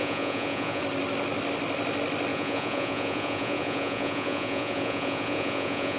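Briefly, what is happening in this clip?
Toyota 20-valve (5-valve-per-cylinder) 4A-GE four-cylinder engine on a test stand running just after starting.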